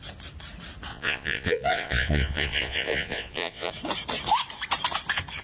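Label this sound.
laughter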